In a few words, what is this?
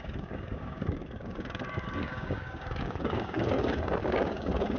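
helicopter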